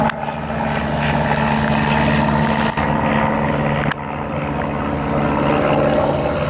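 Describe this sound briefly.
Piston engine and propeller of a single-engine high-wing light airplane droning overhead.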